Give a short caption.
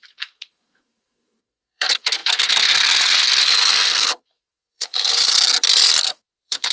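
Many small magnetic balls clicking and crackling against one another as sheets of them are laid onto a stack and snap into place. It opens with a click and a light rattle; after a short silence come three long, dense stretches of loud crackling, each stopping abruptly.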